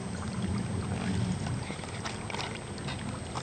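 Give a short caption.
Mountain creek water running over rocks: a steady rushing noise, with a few light clicks from the camera being handled.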